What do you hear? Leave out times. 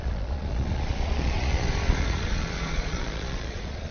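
A car driving past.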